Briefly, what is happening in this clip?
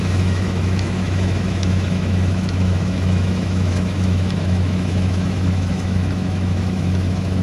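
Rice combine harvester working: its engine and threshing machinery make a steady, even hum with a regular pulsing.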